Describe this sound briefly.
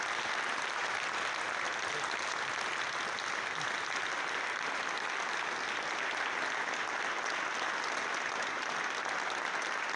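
Audience applauding, starting suddenly and going on steadily and loudly as a long ovation.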